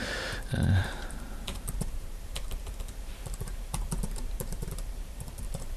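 Typing on a computer keyboard: quick, irregular key clicks. A short low thump just under a second in is the loudest sound.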